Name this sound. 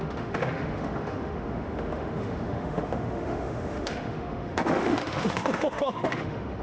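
skateboard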